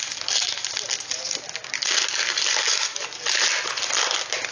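The shiny wrapper of a Zenith hockey card pack being torn open and peeled back by hand, crinkling in a dense, irregular run of rustles.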